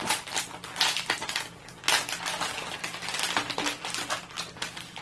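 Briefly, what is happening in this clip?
Clear plastic packaging crinkling and rustling in irregular bursts as it is handled.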